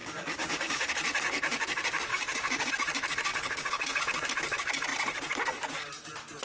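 Fine-toothed hand saw cutting a thin strip of softwood in a plastic miter box, a steady run of rasping strokes. The sawing stops about six seconds in as the piece is cut through, and a single knock follows near the end.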